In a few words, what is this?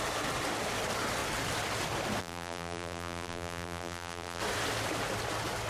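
waves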